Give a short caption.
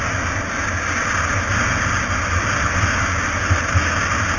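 Motorcycle engine running steadily as it rides along a dirt road, with tyre noise and wind noise on the microphone.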